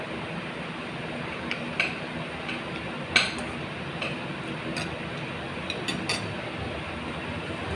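A spoon clinking against a bowl several times while eating, the loudest clink about three seconds in, over a steady background hum.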